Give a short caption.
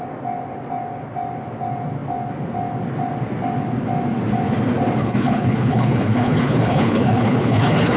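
A Japanese level-crossing bell dings at a steady pace while a JR 281-series Haruka limited express electric train runs over the crossing.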